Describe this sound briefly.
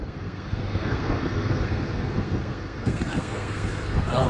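Gill-net fish tug underway on open water: a steady engine rumble under wind and spray rushing along the hull.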